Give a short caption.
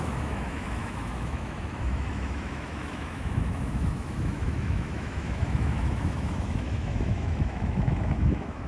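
Steady road traffic on a wide multi-lane city street, with wind buffeting the microphone.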